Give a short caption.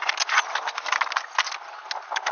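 Drink cans, plastic bottles and other litter clattering, clinking and crinkling as they are pulled from under a rock overhang and dropped onto a growing pile.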